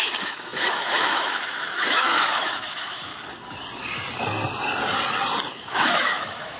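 Radio-controlled trophy trucks running on a dirt race track: an uneven noise of motors and tyres on dirt that rises and falls, with no steady motor tone standing out.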